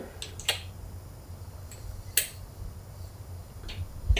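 A handful of short, sharp plastic clicks and taps, about five in all, the loudest about halfway through: a small dropper bottle and a shaker bottle's lid being handled.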